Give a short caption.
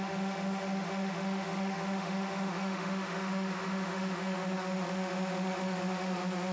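Quadcopter drone's motors and propellers humming in flight, picked up close from a camera mounted on the drone itself.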